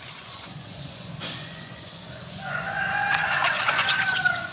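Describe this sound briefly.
Hands splashing and sloshing water while washing live eels in a clay pot, in short repeated bursts.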